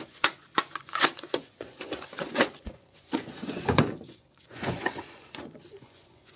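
Handling clatter in a tool cabinet: metal tools and a small metal case clinking, then the knocks and slide of one drawer being shut and the next pulled open, with loose drill bits rattling. It comes as an uneven run of sharp clicks and knocks.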